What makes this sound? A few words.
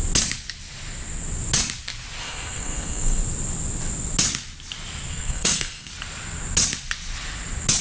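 air rifle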